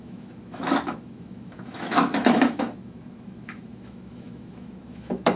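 Plastic pipe fittings and pipe pieces clattering as they are handled and set down on a tabletop: a rattle about half a second in, a burst of several quick knocks around the middle, and two sharp clicks near the end.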